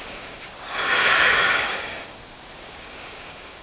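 One faint, drawn-out breath by a person holding a yoga pose, starting about a second in and lasting just over a second.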